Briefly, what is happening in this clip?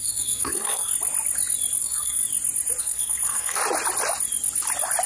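A high, fast-pulsing insect trill runs steadily throughout.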